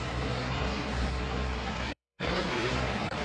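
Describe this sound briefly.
Water rushing along the hull and churning in the wake of a motor yacht running at speed, with wind on the microphone and the low steady drone of the boat's engines underneath.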